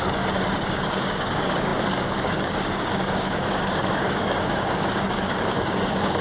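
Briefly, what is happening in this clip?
Heavy rain falling on a car's glass sunroof, heard from inside the cabin as a steady, dense patter, with a steady low hum underneath.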